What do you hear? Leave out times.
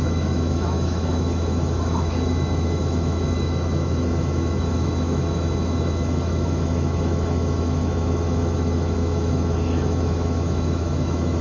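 Cabin noise of a Boeing 717-200 in flight, heard from a seat beside its tail-mounted Rolls-Royce BR715 turbofan engines: a loud, even drone with a strong low hum and several steady whining tones over it.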